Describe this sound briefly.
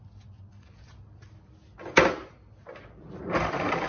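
Pittsburgh plastic mechanic's creeper on a concrete floor.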